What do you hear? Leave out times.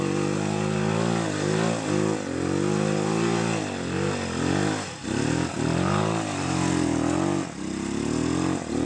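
Bashan 250 ATV's single-cylinder engine revving up and falling off again and again.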